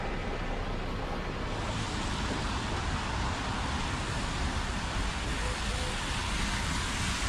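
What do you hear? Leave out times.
Traffic on a rain-soaked city street: buses and cars passing, with their engines rumbling and their tyres hissing on the wet road.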